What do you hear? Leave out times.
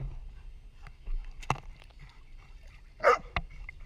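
A few short barks from black Labrador retrievers excited for a thrown ball.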